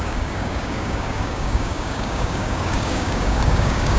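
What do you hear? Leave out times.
Road traffic.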